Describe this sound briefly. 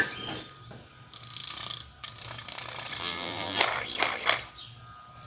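Scattered knocks, clunks and rattles of metal parts and tools being handled on a steel workbench.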